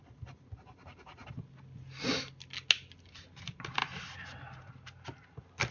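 Small handling sounds of a felt-nibbed paint pen on paper: faint scratching of the nib as a swatch and name are written, small clicks of the pen being handled, a sharp click about two and a half seconds in, and a short sniff just before it.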